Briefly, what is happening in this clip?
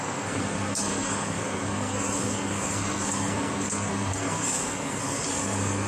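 A flat metal spatula scraping and clinking against a metal kadhai as hot oil is spread around the pan.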